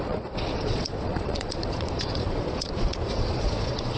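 Steady outdoor rush of river water and wind, broken by a handful of sharp, irregular clicks from a spinning reel and rod being handled, the loudest about one and two and a half seconds in.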